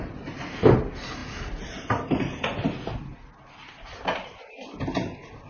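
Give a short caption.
A string of short knocks and bumps in a small room.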